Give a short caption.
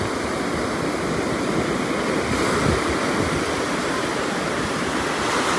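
Small waves of shallow surf washing up and draining back over a sandy beach, a steady wash of water.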